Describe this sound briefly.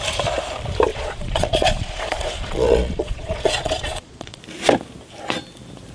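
Food-preparation sounds with no talk: a cleaver chopping onion on a wooden cutting board in a run of crisp knocks, with several heavy low thumps on the board.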